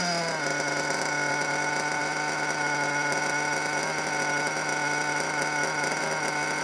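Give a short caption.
Nitro RC engine idling unsteadily.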